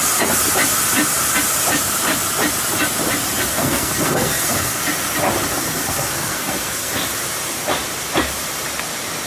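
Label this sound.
steam locomotive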